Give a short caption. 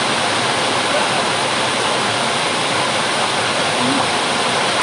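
Water pouring from pipe spouts into a pool, a steady rushing splash that does not change.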